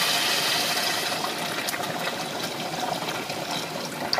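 Chicken broth pouring in a steady stream from a plastic jug into a stainless steel pot of rice, the splashing easing off toward the end. A couple of light clicks near the end.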